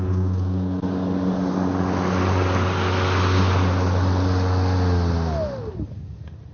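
Hart 40V 20-inch battery lawn mower running with a steady electric hum and the rush of its spinning blade. About five seconds in, the safety bail is let go and the motor and blade spin down with a falling whine, stopping about a second later.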